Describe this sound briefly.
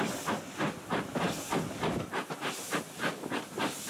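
Steam locomotive hauling its train.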